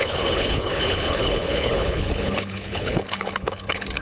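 Steady rumble of a bicycle on a crash-test rig rolling along an asphalt track. From about two and a half seconds in comes a rapid series of sharp knocks and clatters as the bicycle crashes.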